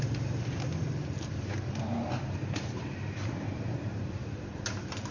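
An electric motor running with a steady low hum, with a few scattered clicks and light knocks from handling metal parts.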